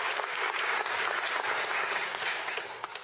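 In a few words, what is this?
applause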